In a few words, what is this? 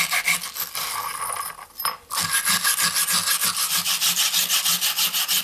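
file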